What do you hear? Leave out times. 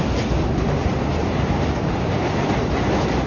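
Passenger train coaches running at speed, heard from an open doorway: a steady rumble of wheels on rail with occasional clicks.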